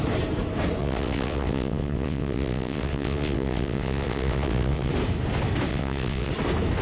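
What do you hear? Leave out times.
Passenger train running steadily, its wheels clicking over the rails under a constant rumble, heard from an open window beside the coach.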